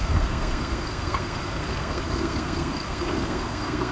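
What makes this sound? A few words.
insect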